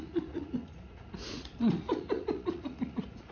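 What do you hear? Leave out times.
A man chuckling with his mouth closed, 'nfu-fu-fu', in several short bursts of quick pulses.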